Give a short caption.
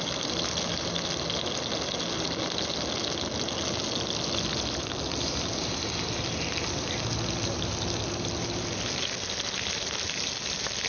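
Food sizzling on the griddle plate of a 2-in-1 electric hotpot and grill cooker.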